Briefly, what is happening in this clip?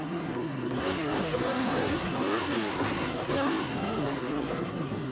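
Single-cylinder YZ400 engine in a Yamaha Blaster ATV, ridden along a tight trail: the engine revs up and down again and again as the throttle is opened and closed, with bursts of loud rushing noise as it pulls hardest.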